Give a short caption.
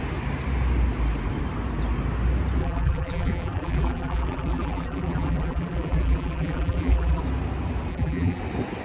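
Road traffic on a busy city street.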